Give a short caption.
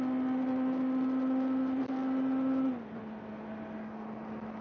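Honda CBR650R's inline-four engine running at steady high revs.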